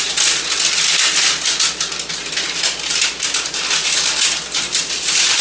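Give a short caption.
Parchment paper rustling and crinkling as the top sheet is handled and peeled back off rolled-out cookie dough.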